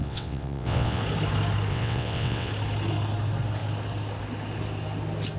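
Pickup truck engine running at idle: a steady low hum that comes in about half a second in and holds. A light click near the end.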